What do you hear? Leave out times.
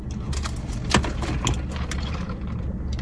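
Chewing and small mouth clicks from someone eating a fried mac and cheese bite, over a steady low hum inside a car.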